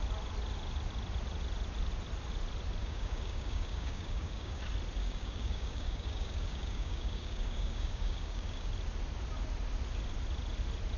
Soundscapes > Nature
20250906 20h10 Gergueil NW entrance (Pt 1 out of 2)- DJI3
Subject : Ambience recording at the NW entrance of Gregueil, during the early Brame season. Date YMD : 2025 September 06 around 20h10 Location : Gergueil 21410 Bourgogne-Franche-Comte Côte-d'Or France Hardware : Dji Mic 3 internal recording. Weather : Processing : Trimmed and normalised in Audacity.